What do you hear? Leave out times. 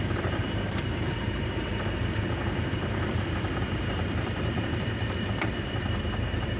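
Cessna 172's piston engine and propeller running steadily, heard from inside the cabin.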